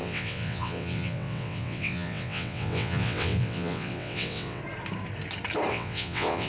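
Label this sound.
sink washing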